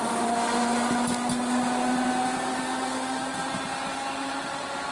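ET4A electric multiple unit pulling away, with a steady whine from its drive that rises slightly in pitch and a few clacks from the wheels about one and a half seconds in. The sound fades gradually as the train moves off.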